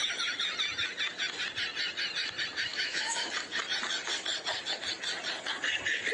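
Steady high-pitched insect chirring, pulsing rapidly without a break.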